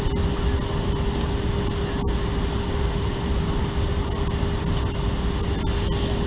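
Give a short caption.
Cabin noise inside a Boeing 777-300ER before its engines are started: a steady rush of air-conditioning air with a low rumble and one constant hum.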